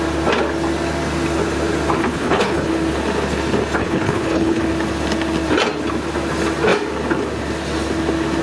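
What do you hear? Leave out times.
Excavator running steadily with a constant whine over its engine hum, broken by frequent knocks and clanks as it works.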